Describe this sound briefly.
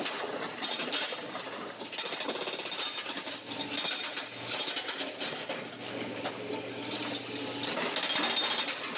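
SANY crawler excavator's steel bucket digging and scraping through broken quarry rock, with a continuous hard rattle and grinding of stone on steel and rocks knocking together.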